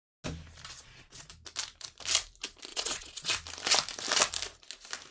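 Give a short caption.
Foil trading-card pack wrapper crinkling and tearing as gloved hands rip it open.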